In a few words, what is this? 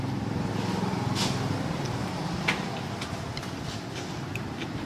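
cutlery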